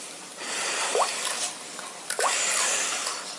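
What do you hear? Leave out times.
Noodles being slurped and chewed: repeated short wet slurps, several with a quick rising squeak.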